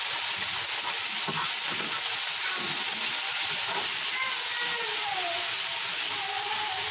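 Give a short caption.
Hot oil sizzling steadily in two frying pans, chips in one and pale pieces of food in the other, with a few light clicks.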